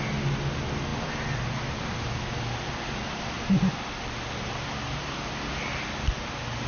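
Steady indoor room hum with a short low sound about three and a half seconds in and a single sharp click about six seconds in.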